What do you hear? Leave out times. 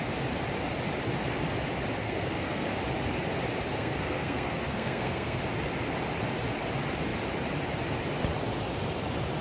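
Valley stream running steadily, an even rushing water noise.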